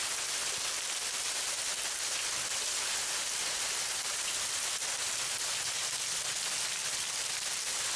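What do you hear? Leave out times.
Steady rain falling on a hut's window: a continuous even hiss with many small drop ticks scattered through it.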